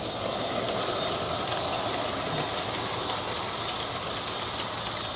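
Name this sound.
model train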